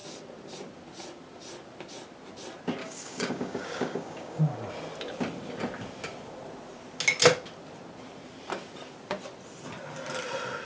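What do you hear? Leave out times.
A one-inch flat brush scrubbing over hot-pressed watercolour paper in short, repeated rubbing strokes, lifting wet paint back out of the painting. Faint taps and knocks come between the strokes.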